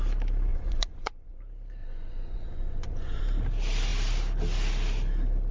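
A car heard from inside the cabin: a steady low rumble of engine and road, broken by two sharp clicks about half a second in. From about three and a half seconds in, the windscreen wipers sweep back and forth across frosted, wet glass, a swish just under a second long on each stroke.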